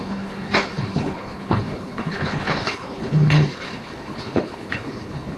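Light clinks and taps of porcelain teaware and a kettle on a tea tray during gongfu tea brewing, scattered about once a second, with a short low hum about three and a half seconds in.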